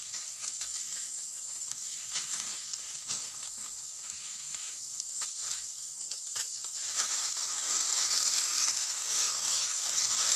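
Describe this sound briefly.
Steady, high-pitched insect chorus.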